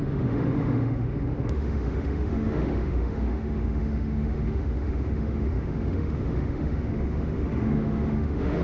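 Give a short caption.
Yamaha WR450 supermoto's single-cylinder four-stroke engine running as it rides through a concrete drainage tunnel.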